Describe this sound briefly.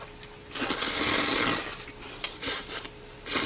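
Curry ramen noodles being slurped from chopsticks.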